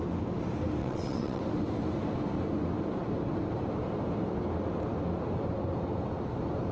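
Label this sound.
subway train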